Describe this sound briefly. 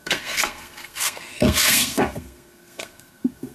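Plastic DVD case and cardboard slipcover being handled: a few short rubbing, scraping sounds.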